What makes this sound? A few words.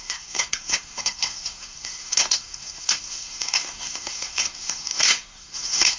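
plastic wrap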